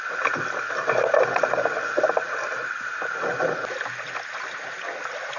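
Knocks, clunks and rustling as a large fish and gear are handled aboard a plastic fishing kayak, loudest about one and a half seconds in, over a steady high hum.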